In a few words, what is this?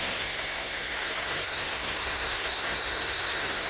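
frying food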